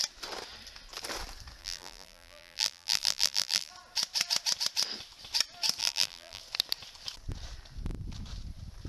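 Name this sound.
airsoft gun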